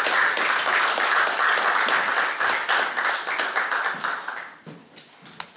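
Audience applauding, a dense patter of many hands that dies away about four and a half seconds in.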